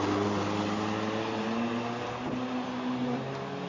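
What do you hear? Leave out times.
Classic cars' engines accelerating out of the pit lane and away down the track, revving up and dropping in pitch at each gear change, several times over.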